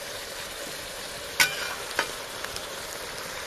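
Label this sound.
frying food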